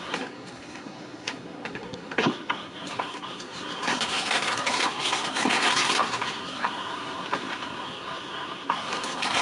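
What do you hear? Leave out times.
Battery-powered electric cat-teaser toy (Catch Me If You Can 2).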